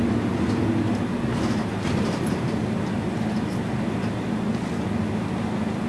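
Cabin noise of a moving route bus: a steady low engine drone with road and body noise, heard from inside as the bus rolls slowly, easing a little after about two seconds.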